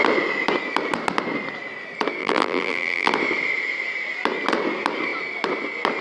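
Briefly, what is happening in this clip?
Fireworks display: a continuous, irregular volley of sharp bangs and crackles from shells and ground pieces, over a high whistling tone that keeps recurring for most of the stretch.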